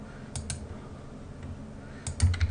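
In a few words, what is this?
computer keyboard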